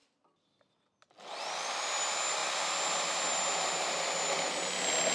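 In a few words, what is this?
reciprocating saw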